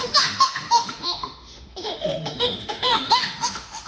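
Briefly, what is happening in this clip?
A baby laughing hysterically in repeated belly laughs.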